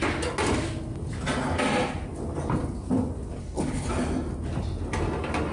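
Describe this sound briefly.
Metal baking pan knocking and scraping against the wire rack of a countertop electric oven as it is slid out. There are about half a dozen separate knocks and scrapes.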